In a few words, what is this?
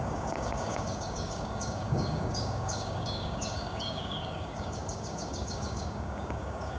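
bird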